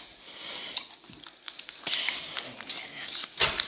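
A plastic candy wrapper crinkling and rustling in irregular spells as it is handled and pulled open, with a few sharp clicks near the end.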